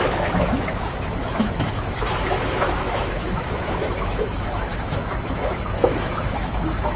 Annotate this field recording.
In the fishing port, Slip block, Waves, Zoom H2n MS+XY